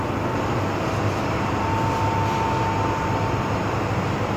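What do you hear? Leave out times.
Inside an MTR M-Train carriage running through a tunnel: a steady rumble of the wheels on the rails.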